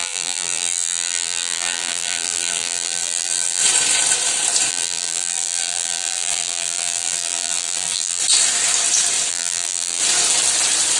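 Gulab jamun dough balls of maida and milk powder frying in hot oil in a metal kadai: a steady sizzling hiss that grows louder as more balls go in, about one and three seconds in. A few sharp ticks come about eight seconds in.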